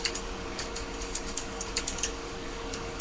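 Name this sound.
keyboard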